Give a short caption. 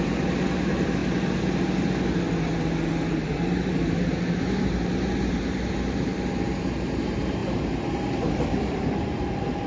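Scania R tractor unit's diesel engine idling steadily.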